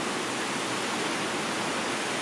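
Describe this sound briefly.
A rocky mountain river rushing over boulders and small rapids: a steady, even wash of water.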